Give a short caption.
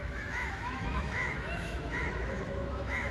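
Birds calling repeatedly.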